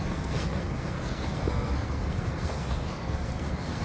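Steady low rumble with a hiss: outdoor background noise, with wind on the microphone.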